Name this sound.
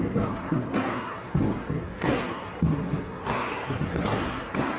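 kick shield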